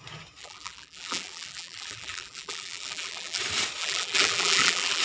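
Thin plastic bag crinkling as it is picked up and handled, with a few light clicks, growing much louder in the last couple of seconds.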